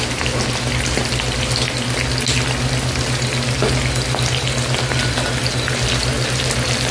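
Fried eggplant and sautéed shrimp paste (bagoong alamang) sizzling in a frying pan, with small scattered crackles and pops over a steady low hum.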